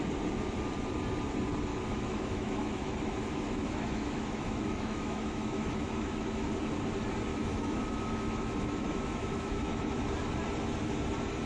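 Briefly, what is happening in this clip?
Steady running rumble of an electric commuter train, heard from inside the carriage: wheels on rail at speed, with a container freight train running close alongside. A faint whine rises slowly in pitch throughout.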